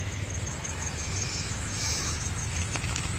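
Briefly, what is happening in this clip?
A cricket chirping faintly, a high, evenly pulsed trill.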